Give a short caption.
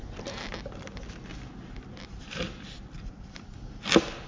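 Wooden casing trim being handled on a concrete floor while a mitred corner is pressed together: faint, scattered scrapes and light clicks.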